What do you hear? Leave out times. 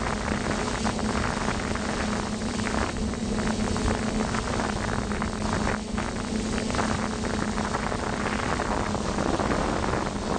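DJI F550 hexacopter's six electric motors and propellers droning steadily in flight, heard from its onboard GoPro, with wind rushing over the microphone.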